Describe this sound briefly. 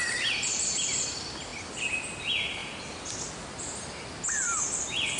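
Several songbirds singing at once.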